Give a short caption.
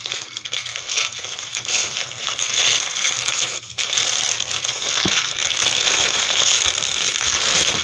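Plastic bags crinkling and crackling as a double-bagged package is handled and opened by hand.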